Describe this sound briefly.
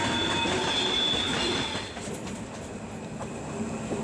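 SBB Re 460 electric locomotive and its Intercity coaches rolling through the station tracks: wheels clattering over the points.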